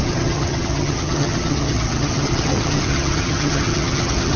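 Combine harvester running steadily: a constant engine drone with machinery noise, as it harvests wheat and fills a grain trailer.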